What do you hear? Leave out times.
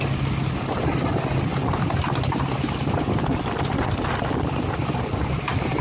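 Purse-seine fishing boat's engine running with a steady low hum, under wind on the microphone and irregular splashing and knocks.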